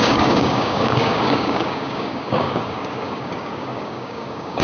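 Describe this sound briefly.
Aerial firework shells bursting.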